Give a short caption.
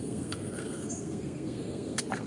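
Water sloshing and splashing as a small die-cast toy car is swished by hand through muddy water in a tub.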